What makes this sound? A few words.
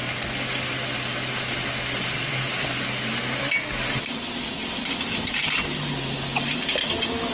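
hand tools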